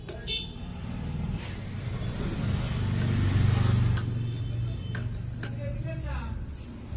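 Sharp metal clinks of a tool and bolt against a motorcycle clutch pressure plate, two loud ones about half a second and half a second in and a few lighter ticks later, over a steady low hum that swells toward the middle.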